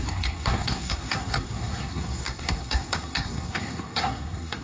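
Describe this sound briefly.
Metal spatulas striking and scraping a hot griddle (tawa) over sizzling frying food.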